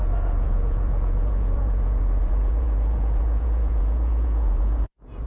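Boat engine running with a steady low rumble. It drops out abruptly for a moment about five seconds in, then resumes.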